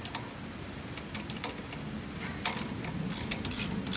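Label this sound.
socket ratchet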